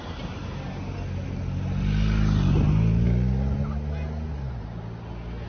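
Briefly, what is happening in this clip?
Race-convoy vehicles, a team car, ambulances and vans, drive past close by on a wet road: three loud pass-bys, each engine note dropping in pitch as it goes by, with tyre hiss off the wet tarmac.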